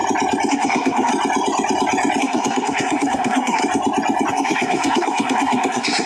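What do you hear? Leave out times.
Engine of a site concrete mixer running steadily with a rapid, even pulse as the mixer churns a batch.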